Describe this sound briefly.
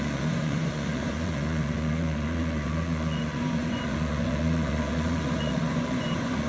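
Kubota rice combine harvester's diesel engine and threshing gear running steadily while cutting rice.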